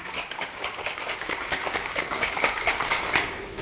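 Water sloshing and splashing inside a small plastic bottle shaken rapidly by hand to dissolve GH-raising mineral powder into reverse-osmosis water; the shaking stops shortly before the end.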